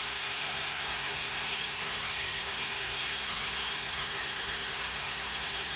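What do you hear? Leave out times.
Cordless brushless drill running continuously under load, turning a tool inside the steel sleeve of a pintle hitch: a steady motor whine whose pitch dips briefly a few times as the load changes.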